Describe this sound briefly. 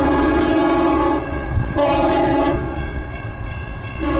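Locomotive air horn, a fouled Nathan K5HL on a CSX SD50-3, sounding a crossing sequence as the train approaches. It gives long and short blasts with brief gaps, ending in a long held blast.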